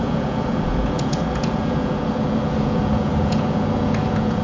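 A few faint computer keyboard clicks, four in quick succession about a second in and a couple more later, over a steady electrical hum and room noise.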